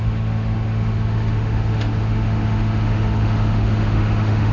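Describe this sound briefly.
Mercedes-Benz 1113 truck's six-cylinder diesel engine heard from inside the cab at road speed, a steady low drone that grows gradually louder.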